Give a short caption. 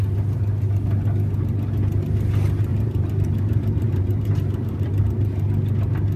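1984 Parnall Autodry tumble dryer running, its motor and drum giving a steady low hum that does not change.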